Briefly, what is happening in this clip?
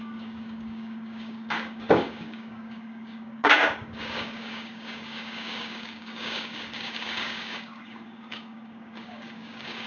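TV packaging being handled: a few sharp knocks and snaps.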